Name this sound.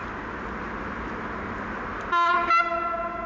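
train horn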